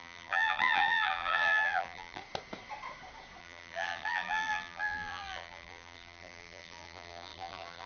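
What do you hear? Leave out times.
Gamecock roosters crowing from their pens.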